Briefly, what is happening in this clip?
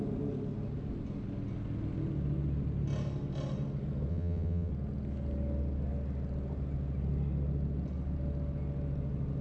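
City street ambience: a steady low engine rumble from traffic and machinery.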